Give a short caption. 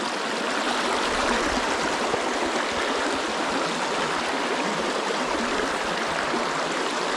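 Stream water rushing steadily, an even, unbroken rush.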